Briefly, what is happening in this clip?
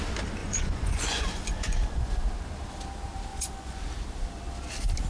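Light metal clicks and taps of pliers and brake pad retaining pins being worked out of a disc brake caliper and set down on concrete, several separate clicks over a low rumble.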